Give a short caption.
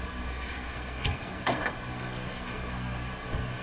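A few sharp clicks and knocks from hand tools.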